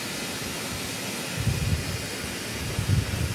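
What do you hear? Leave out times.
Glassworking torch burning with a steady hiss and an uneven low rumble as borosilicate glass is heated in its flame.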